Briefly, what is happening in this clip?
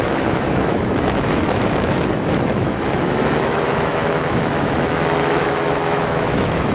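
Powered parachute's engine and propeller running in flight, its pitch sagging and rising in slow swells several times as the throttle is worked, under heavy wind noise on the microphone.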